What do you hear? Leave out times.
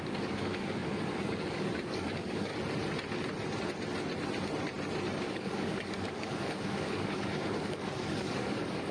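Steady, loud drone of heavy machinery in a sugar mill cane yard, where overhead cane-unloader cranes are working. Under a constant rushing noise, a low hum holds at a couple of fixed pitches throughout, with no clear starts or stops.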